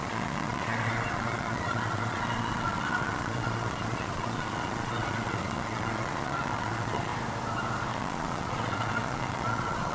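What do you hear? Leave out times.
Wild turkeys calling continuously and steadily, a run of bird calls that the uploader wonders may be turkeys fighting.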